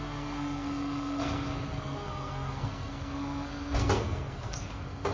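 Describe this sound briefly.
Rubbish truck at work: its diesel engine running.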